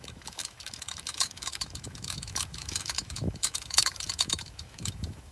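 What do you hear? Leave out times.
Handling noise from a phone being carried on the move.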